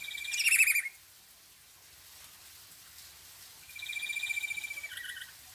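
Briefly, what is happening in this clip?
Black-capped lory calling.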